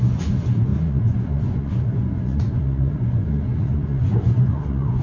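A steady low rumble and hum, with a few faint light clicks scattered through it.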